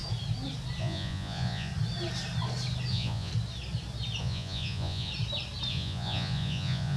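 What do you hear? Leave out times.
Chicks peeping: many short, high-pitched falling cheeps that overlap throughout, over a steady low hum.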